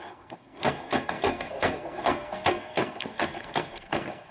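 Paintball pistols firing in a rapid string of sharp pops, about five shots a second, starting about a second in.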